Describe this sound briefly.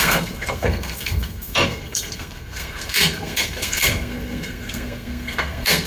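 Wire cutters snipping and pulling wiring out of a furnace's sheet-metal cabinet: an irregular scatter of sharp clicks and small knocks.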